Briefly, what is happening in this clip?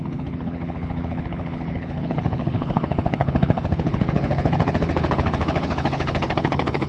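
Small helicopter's rotor chopping in a fast, steady rhythm over the engine, loud and close.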